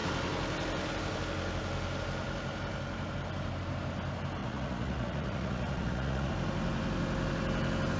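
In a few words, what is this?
diesel engine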